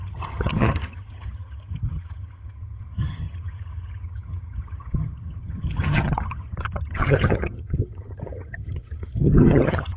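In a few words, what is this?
water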